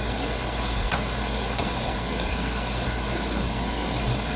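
Kitchen tap running in a steady stream of water, with two short clicks about a second in and near two seconds.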